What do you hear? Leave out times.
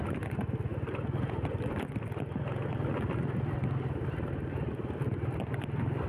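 Small motorcycle engine running steadily at low speed, with frequent rattles and clatter as the bike rides over a rough dirt path.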